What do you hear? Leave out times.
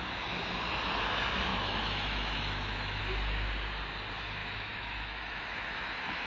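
Refuse lorry's diesel engine running, a steady low hum under a broad rushing noise.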